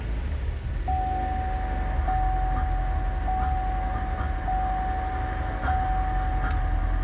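2009 Pontiac Solstice GXP's turbocharged 2.0-litre four-cylinder catching right at the start, then running at a steady fast idle with the little chuffing on start-up that is normal for its 290-horsepower tune. From about a second in, a steady high tone sounds over it, breaking briefly about once a second.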